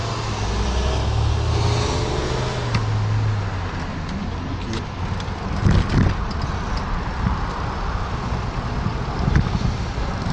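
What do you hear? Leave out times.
Traffic heard from a moving bicycle, with a steady wind rumble on the microphone.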